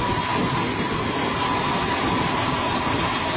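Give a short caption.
Steady loud running noise of aircraft machinery, an even rumbling hiss with a constant high whine over it, heard inside a cargo aircraft's hold.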